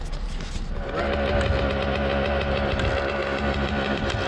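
Yamaha YZ250 two-stroke dirt bike engine running steadily, coming in about a second in.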